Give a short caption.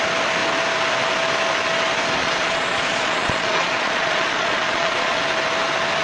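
A canister vacuum cleaner running steadily, its motor giving a constant whine.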